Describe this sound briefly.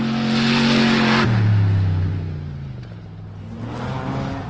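Off-road racing buggy engines under hard throttle.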